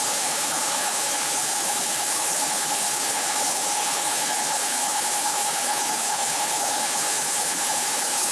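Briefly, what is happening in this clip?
Spray booth with automatic spray guns on a reciprocator atomising fluorocarbon paint: a steady hiss of air and spray with a constant whine running through it.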